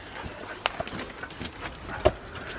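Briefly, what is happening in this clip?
Siberian huskies scuffling and running on a gravel path: a rough, gritty scraping with scattered sharp knocks.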